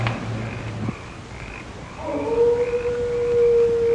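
A hound's long, drawn-out howl, the baying of the film's hound, starting about two seconds in on one steady pitch and growing louder. Faint short chirps repeat about twice a second behind it.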